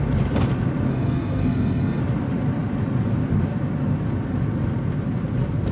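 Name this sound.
car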